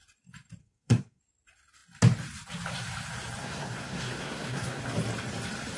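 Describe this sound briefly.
Water pouring steadily through the small holes of a cut plastic bottle onto a cloth over aquarium substrate.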